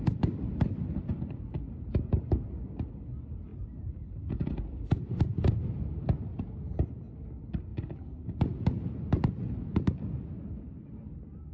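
Aerial fireworks going off: many sharp bangs and crackles over a continuous low rumble, coming in clusters and thinning out near the end.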